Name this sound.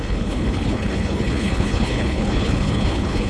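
freight train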